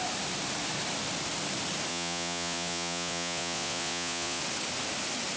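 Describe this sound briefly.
Waterfall pouring down close at hand, a steady loud rush of falling water heard from the path just behind its curtain.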